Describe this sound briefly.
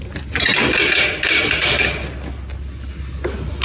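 Steel-mesh utility trailer ramp gate being handled and lowered.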